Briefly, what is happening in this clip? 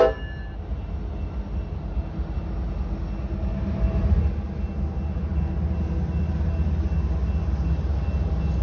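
A loaded coal train passing a grade crossing.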